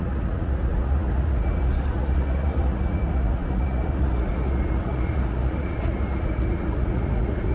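Steady low rumble of road traffic and idling engines, with a faint steady hum coming in about one and a half seconds in.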